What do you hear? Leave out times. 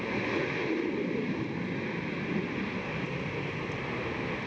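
Twin-engine F/A-18 jet fighter on its afterburner take-off roll: a loud, steady jet roar.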